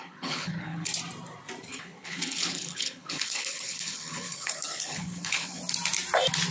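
Oil being poured into a steel kadai, then dried red chillies and mustard seeds frying in the hot oil, with sharp crackles and pops that come thick and fast from about halfway.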